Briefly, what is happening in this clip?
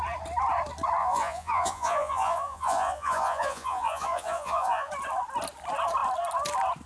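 A pack of beagles baying together in full cry while running a trail, many overlapping wavering voices in a steady chorus.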